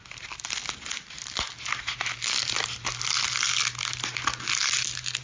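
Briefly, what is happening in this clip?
Clear plastic wrapping crinkling and tearing as it is pulled off wooden chair parts, in quick, irregular rustles and rips.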